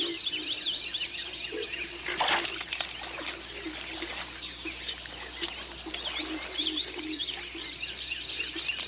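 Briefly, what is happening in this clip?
Swamp wildlife chorus: a steady high-pitched insect drone under repeated clusters of low pulsed animal calls and scattered high chirps.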